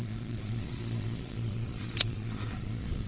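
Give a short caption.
Steady low mechanical hum with an even-pitched drone throughout.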